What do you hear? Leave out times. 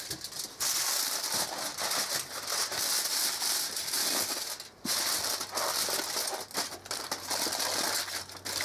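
Aluminum foil crinkling and crumpling as a foil pack is folded and crimped shut by hand, in a dense irregular crackle.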